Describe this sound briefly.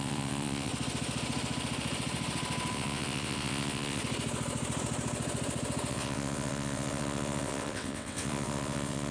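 Craftsman LT1000 riding mower's 16.5 hp I/C overhead-valve engine running steadily at low throttle.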